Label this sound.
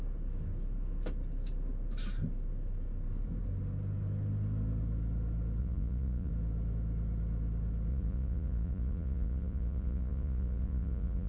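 dump truck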